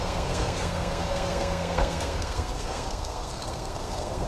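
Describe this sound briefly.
Distant lawn-care engine running steadily: a low engine hum under a constant hiss, with a few faint clicks.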